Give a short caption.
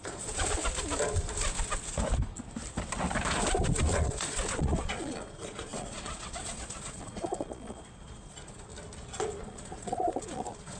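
Domestic pigeons squabbling on a feeding hand.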